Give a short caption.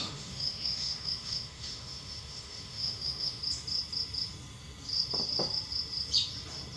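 An insect chirps in short repeated trains, with a few knocks as a steel motorcycle brake disc and a C-clamp are handled on a wooden bench.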